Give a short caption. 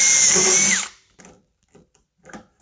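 Cordless drill running at a steady pitch, drilling pilot holes through quarter-panel sheet metal for pop rivets.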